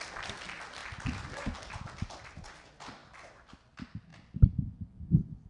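Audience applauding, fading out about three and a half seconds in. Then a few low thumps and knocks as a clip-on microphone is handled near the end.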